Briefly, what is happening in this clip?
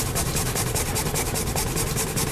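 A garlic clove rubbed quickly back and forth over a Microplane rasp grater, making steady rasping strokes.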